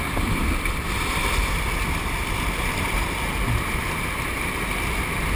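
Steady rush of river water around an inflatable raft drifting through a riffle, with a low rumble of wind on the microphone.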